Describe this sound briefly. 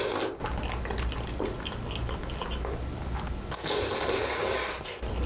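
Close-up eating sounds of spicy bibim noodles and boiled pork belly. There are four short loud slurps of noodles, with wet chewing and chopsticks clicking against the bowls in between, and a low steady hum underneath.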